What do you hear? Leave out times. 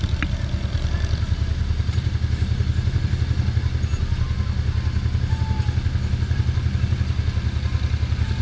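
Ducati Paso 750's air-cooled 90° V-twin running at low, steady revs, with wind on the helmet mic.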